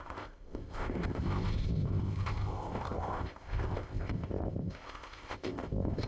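A pickup truck's rear door being opened by its outside handle, the latch clicking several times as it comes open. A loud low rumble of noise on the microphone covers most of it from about half a second in.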